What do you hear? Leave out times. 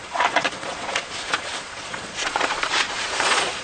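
Handling sounds of camp cooking inside a van: sharp clicks and knocks of a metal mug and utensils, and milk poured from a carton into a titanium mug, over a steady hiss of rain on the van.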